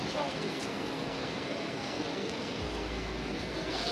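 Steady outdoor waterfront noise with a low rumble of wind buffeting the microphone in the last second or so, and faint voices of people nearby.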